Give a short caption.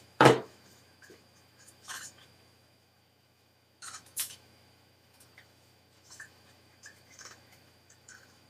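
Handling noise of a cut balloon being stretched over a small plastic cup: scattered sharp clicks, crinkles and snaps of rubber and plastic.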